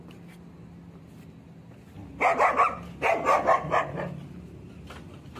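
Dog barking: two quick runs of several sharp barks each, about two seconds in.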